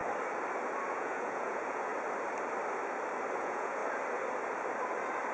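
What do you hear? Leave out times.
A rocky mountain river rushing over boulders.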